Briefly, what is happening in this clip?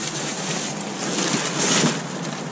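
Plastic wrap and cardboard rustling and crinkling as gloved hands rummage through rubbish, with scattered knocks and clicks of plastic bottles being handled.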